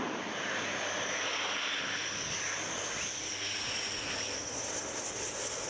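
F-15 fighter jet on final approach to land, its twin jet engines running loud and steady, a high whine riding over the noise of the exhaust.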